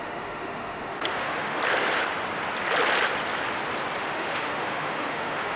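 Black bear wading out of a shallow pond, two splashes about a second apart, over a steady hiss.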